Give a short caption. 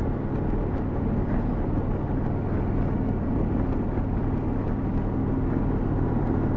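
Harley-Davidson Road King's V-twin engine running steadily at highway cruising speed, heard from the saddle together with road noise.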